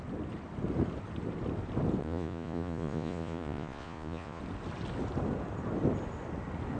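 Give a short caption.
Wind buffeting the microphone in uneven gusts, a low rumble.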